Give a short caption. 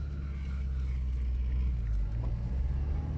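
Car engine and road noise heard from inside the cabin while driving: a steady low drone.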